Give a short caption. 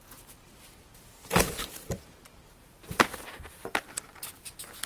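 A kitten scrambling and tumbling inside a small cardboard box: irregular knocks and scratches of paws and body against the cardboard.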